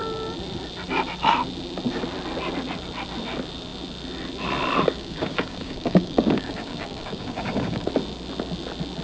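An Alaskan malamute gives a short falling whine at the start, then pants and snuffles in short, irregular breaths.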